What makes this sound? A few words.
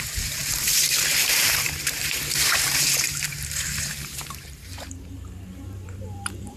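water splash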